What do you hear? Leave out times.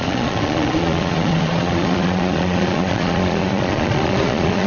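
Ford Grand Marquis V8 engine idling with a steady hum.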